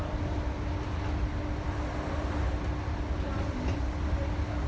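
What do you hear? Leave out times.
Inside a train carriage: a steady low rumble of the train, with a constant hum over it.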